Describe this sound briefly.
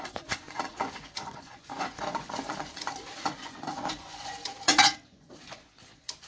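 A metal spoon scraping and clinking against a steel plate and a steel cooking pot as dried brinjal strips are pushed into the pot.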